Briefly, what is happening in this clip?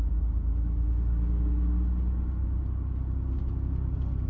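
Shuttle bus engine and road noise heard from inside the cabin.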